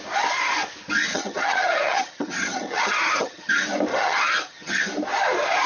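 Block plane shaving along the edge of a wooden board in repeated scraping strokes, about five in a row, each about a second long with a brief break between. These are light smoothing passes that refine the surface after heavy shaping cuts.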